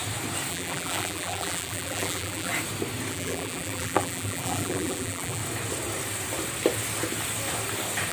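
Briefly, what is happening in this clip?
Thick spice paste sizzling in a frying pan while a wooden spatula stirs and scrapes through it, with occasional sharp knocks of the spatula against the pan. The masala is being cooked down (kasha) before the vegetables and fish go in.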